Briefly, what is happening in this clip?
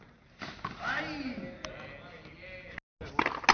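Frontenis play.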